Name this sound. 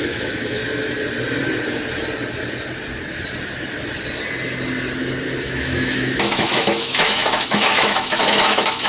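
dump truck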